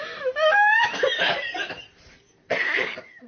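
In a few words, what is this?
laughter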